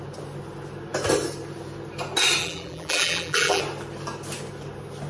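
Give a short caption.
Stainless-steel cooking pots clanking against each other as one is lifted out and handled.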